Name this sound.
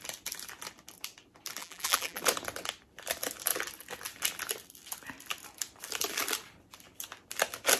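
wrapper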